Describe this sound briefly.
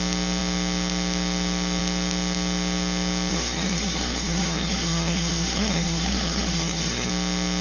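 Steady electrical mains hum with a faint buzz and hiss, unchanging throughout, with a few faint clicks.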